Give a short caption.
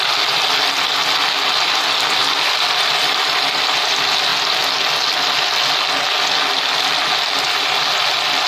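Mixed vegetables sautéing in oil in a pot, with a steady, even sizzle.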